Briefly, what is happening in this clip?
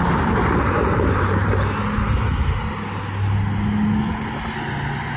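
Amtrak passenger train passing: the diesel locomotive's engine running under a rush of wheels on the rails.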